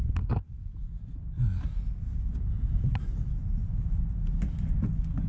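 Steady low outdoor rumble with a few sharp clicks and taps, and a brief drop in level about half a second in.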